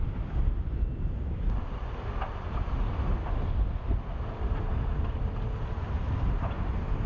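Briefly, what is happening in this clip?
Dump truck's diesel engine running as its hydraulic hoist tips the loaded bed up to unload soil.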